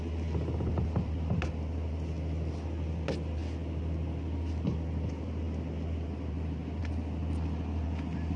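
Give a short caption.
Steady low drone of an idling engine.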